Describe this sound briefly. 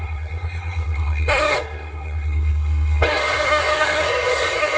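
Wisconsin & Southern diesel locomotive sounding its horn for a grade crossing: a long blast, a short blast.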